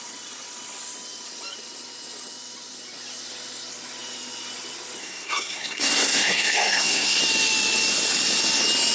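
Handheld angle grinder with a thin disc cutting into a motorcycle's steel frame: a steady high whine over the hiss of grinding metal. It becomes suddenly much louder about five and a half seconds in.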